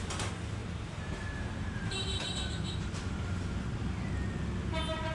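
Steady street-traffic rumble with two short vehicle horn toots, one about one and a half seconds in and one near the end.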